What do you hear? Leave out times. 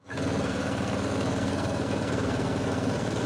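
Motorboat engine running steadily at an even pitch as the boat cruises, cut by three sudden, brief gaps of silence.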